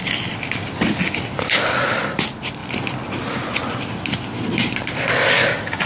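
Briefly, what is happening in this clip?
Hands handling packaging and small items: scattered rustling and crinkling broken by sharp clicks and knocks at irregular intervals.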